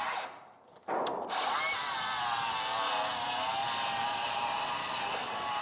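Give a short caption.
Cordless circular saw ripping a pine board lengthwise, the blade's whine wavering in pitch under load.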